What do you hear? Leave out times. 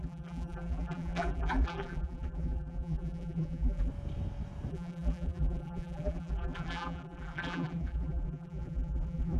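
Case CX240 excavator running, its diesel engine rumbling steadily under a faint steady whine while it moves its boom and bucket.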